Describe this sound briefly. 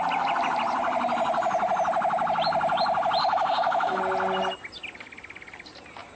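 Fire truck siren.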